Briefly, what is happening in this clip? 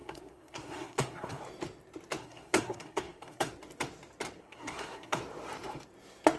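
Wooden spoon knocking and scraping against a stainless steel pot as it beats a thick, sticky egg-and-flour dough.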